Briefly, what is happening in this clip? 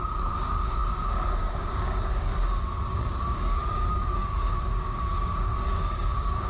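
Motorcycle riding a gravel road: the engine runs steadily under wind rush and a low rumble, with a steady whine throughout and scattered short knocks in a couple of places.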